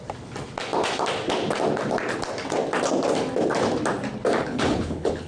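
A small group clapping, starting about half a second in and dying away near the end.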